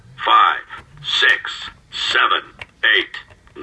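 A Toy Story 3 Buzz Lightyear talking toy phone answering key presses with short recorded voice clips, about one a second.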